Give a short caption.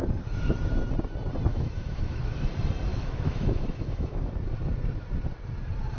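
Wind rushing over an onboard camera's microphone as a Sur-Ron electric dirt bike races up a dirt track, with rumble and rattle from the tyres and chassis over the bumps and a faint electric motor whine coming and going.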